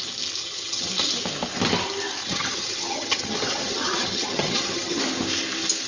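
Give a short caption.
Wooden spoon stirring and scraping rice along the bottom of a metal pot as it fries on the stove, with a steady sizzle and occasional sharp knocks of the spoon against the pot.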